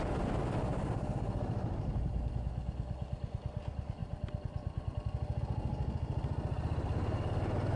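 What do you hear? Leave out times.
Royal Enfield Hunter 350's single-cylinder engine running as the motorcycle rides along, under a rush of air and road noise.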